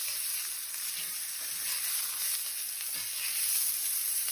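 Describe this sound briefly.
Chicken breasts sizzling steadily as they brown in hot oil in a cast iron skillet, with a few faint clicks.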